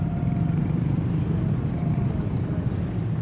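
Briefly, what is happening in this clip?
Road traffic passing close by at a busy intersection: motorcycle and minivan engines running and moving off, a steady rumble.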